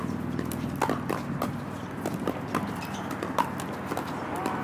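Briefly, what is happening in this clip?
Pickleball paddles striking plastic pickleballs in rallies.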